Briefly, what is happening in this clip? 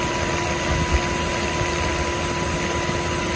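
Steady helicopter engine and rotor noise as heard aboard the aircraft, a dense rumble with a constant whine. Its balance shifts abruptly several times as the recording is cut from one stretch to another.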